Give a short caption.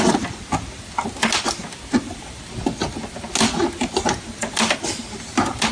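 Light, irregular plastic clicks and scrapes as the milk hoses are pushed into their fittings at the back of a Miele built-in coffee machine with a small flathead screwdriver.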